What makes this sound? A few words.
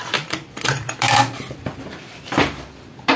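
sewing machine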